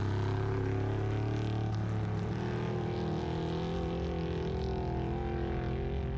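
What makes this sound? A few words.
race car engine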